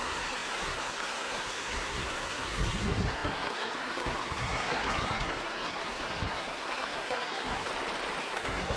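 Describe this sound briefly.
Shallow mountain stream running over rocks, a steady rush of water. Low rumbles come and go beneath it.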